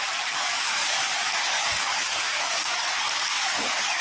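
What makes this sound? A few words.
rain noise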